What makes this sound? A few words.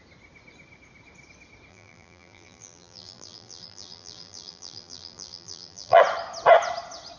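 dog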